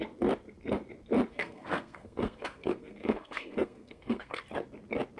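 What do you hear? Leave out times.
Close-miked chewing and crunching of raw and roasted vegetables.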